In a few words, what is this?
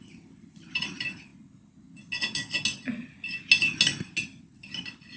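cutlery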